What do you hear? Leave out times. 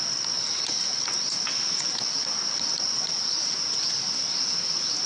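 Forest insects droning steadily at a high pitch, with scattered light clicks and taps.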